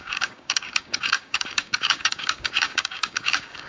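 Quick, irregular light metallic clicks, several a second, from the action of a VR-60 shotgun being worked by hand after its gas piston was fitted with new O-rings.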